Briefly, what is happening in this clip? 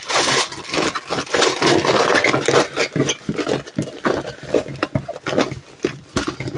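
Plastic-film-covered diamond painting canvas being handled and rolled up by hand.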